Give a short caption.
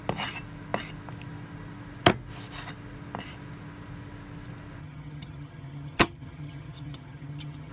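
Meat cleaver chopping on a wooden cutting board.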